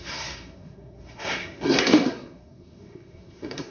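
Clunking and sliding knocks from the folding handle of a Greenworks cordless lawn mower as it is swung down, its tube and plastic fittings knocking, the loudest knock about two seconds in.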